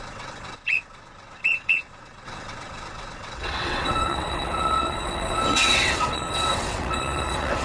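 A referee-style whistle blown in one held blast and then three short toots. Then a van's engine runs while its reversing alarm beeps steadily about every half second, with two bursts of hiss.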